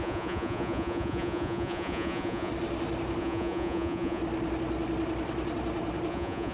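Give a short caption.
General Electric F12W14 three-speed reversible box fan running after a full motor overhaul and oiling: a steady rush of air with a steady hum under it. It has just been switched from high to low and is still coasting down in speed.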